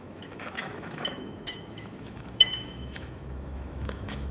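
A handful of light, sharp clinks, like small glass or metal objects struck, each with a brief high ringing; the loudest comes about two and a half seconds in.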